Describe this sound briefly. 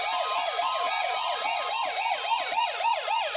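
Several NOAA weather alert radios sounding their alarms at once, set off by the weekly tone alarm test.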